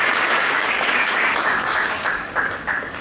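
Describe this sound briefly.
Audience applauding steadily.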